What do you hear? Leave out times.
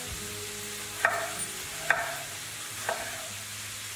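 A kitchen knife cutting a tomato on a wooden cutting board, four sharp strokes, over the steady sizzle of diced meat frying in olive oil in a pan.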